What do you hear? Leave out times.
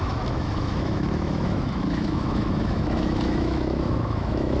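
A 450 dirt bike's engine heard from on the bike, run hard on and off the throttle so the revs keep rising and falling, with occasional sharp knocks.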